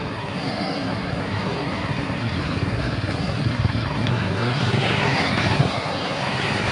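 A road vehicle passing, a steady rushing noise that builds over about six seconds and then eases off slightly.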